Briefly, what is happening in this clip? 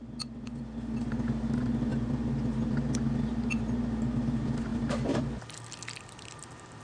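Steady low electrical hum of a kitchen appliance, with light clicks and scrapes of wooden chopsticks against ceramic bowls as food is moved from one bowl to another.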